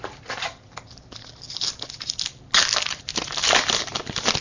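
Trading cards being handled and set down, with small scattered clicks and rustles. From about two and a half seconds in, the wrapper of a 2007 SP Rookie Edition baseball card pack crinkles as it is torn open, the loudest part.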